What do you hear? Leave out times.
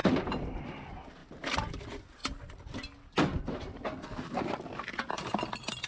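Rummaging through a wheelie bin: a run of irregular clattering knocks and clinks as items are moved and dropped.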